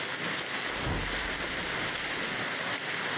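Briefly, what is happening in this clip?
Heavy rain pouring down on a flooded street, a steady dense hiss of downpour and splashing water.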